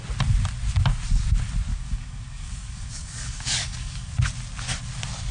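Slow barefoot footsteps on a carpeted floor: a few soft low thuds, the loudest two about half a second in and just under one and a half seconds in, and another about four seconds in.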